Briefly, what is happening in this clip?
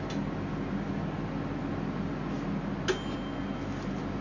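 Painting tools being handled.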